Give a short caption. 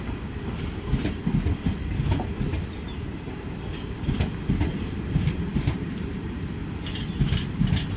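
Indian Railways Jan Shatabdi Express chair-car coaches rolling past at speed, a steady rumble with the wheels clattering over the rail joints in repeated groups of clicks.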